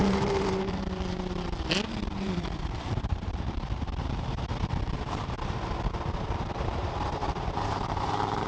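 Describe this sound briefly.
Custom VW Beetle off-road buggy running through its Black Widow dual exhaust with Neighbor Hater mufflers and an X-pipe, driving hard. The engine note climbs and drops repeatedly as it pulls away and shifts.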